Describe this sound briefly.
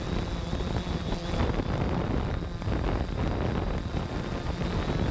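Multirotor drone's electric motors and propellers running steadily, a constant whine heard from its onboard camera, with wind rushing over the microphone.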